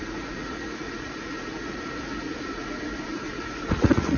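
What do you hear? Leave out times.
Electric blower fan keeping an airblown inflatable graveyard scene inflated, running with a steady whooshing hum.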